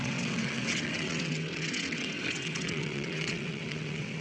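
An engine running steadily at a constant speed, with a few faint light ticks over it.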